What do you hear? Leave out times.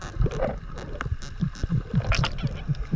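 Muffled underwater sound picked up by a diver's camera: water movement with a low rumble and frequent sharp clicks and knocks.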